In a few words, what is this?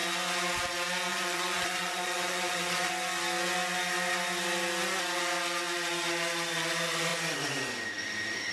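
drone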